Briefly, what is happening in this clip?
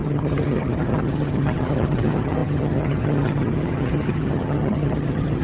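Steady wind rushing over the microphone from a moving vehicle, mixed with road and engine noise.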